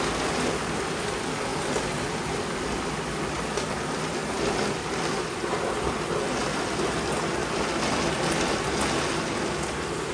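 Torrential rain pouring down onto pavement, cars and grass, a steady dense hiss with a few sharp ticks scattered through it.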